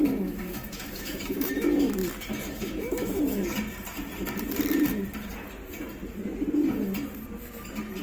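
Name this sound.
pigeon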